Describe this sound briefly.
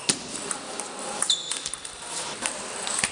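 Table tennis rally.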